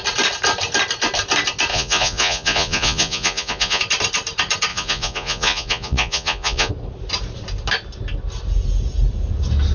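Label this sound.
shop press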